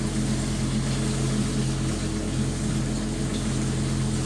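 Boat motor running steadily at a slow cruise of about 8 km/h: an even hum made of several held low tones.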